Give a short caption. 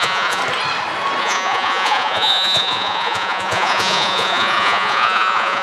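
Busy indoor volleyball tournament hall: many voices and shouts echoing in a large room, with sharp ball contacts and several short, high referee whistles from the courts.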